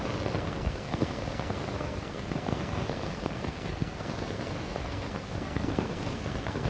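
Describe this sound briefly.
Steady hiss with a low mains hum underneath: the background noise of an old analogue soundtrack, with an occasional faint click.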